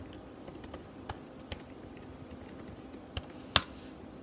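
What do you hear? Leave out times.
Typing on a laptop keyboard: scattered, irregular key clicks.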